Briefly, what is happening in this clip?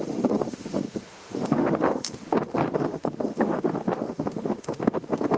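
Gusty wind buffeting the microphone, over the distant, steady hum of an outboard motor pushing a small inflatable boat at speed.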